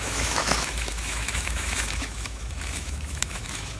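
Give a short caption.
Apple-tree leaves and twigs rustling as apples are picked by hand off a leafy branch, with a few sharp clicks spread through the rustling.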